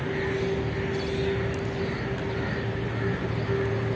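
Steady distant engine drone: a low rumble with one held hum, as from city traffic or an aircraft overhead.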